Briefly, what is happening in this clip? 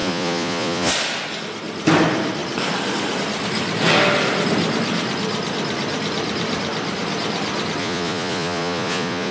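Pneumatic punch press punching aluminium sliding-window profiles.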